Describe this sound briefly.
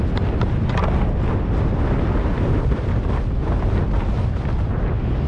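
Wind rushing over an action camera's microphone as a skier goes fast downhill, with skis hissing and scraping on snow.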